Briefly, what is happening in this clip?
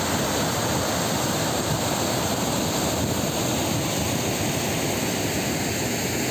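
Water pouring over a dam's spillway crest and crashing below: a loud, steady rush of falling water.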